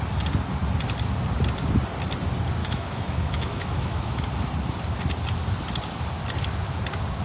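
A series of irregular sharp clicks, many in quick pairs, over a steady low rumble.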